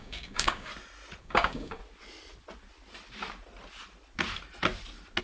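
A thin leather offcut being handled and laid down on a wooden workbench: irregular soft scuffs and rubs with light knocks, the loudest right at the start.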